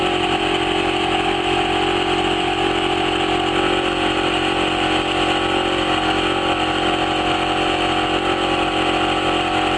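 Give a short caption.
Two-head laser fabric-cutting machine running: a steady mechanical hum made of several unchanging tones over a even haze.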